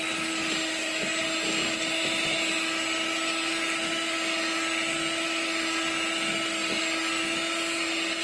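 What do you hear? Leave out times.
Electric hand mixer running at a steady speed, a constant motor whine, its beaters churning a dry, crumbly cookie dough in a plastic bowl.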